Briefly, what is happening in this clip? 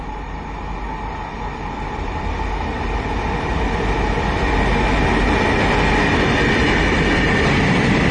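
Freight train hauled by an R-series diesel-electric locomotive, with five loaded open wagons and a caboose, rolling through a station.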